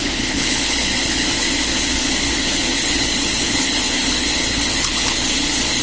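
Steady airy hiss with a low hum from equipment running, even and unbroken, with a faint tick about four and a half seconds in.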